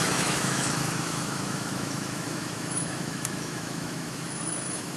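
A road vehicle passing, loudest at the start and fading away as it recedes, with a short click about three seconds in.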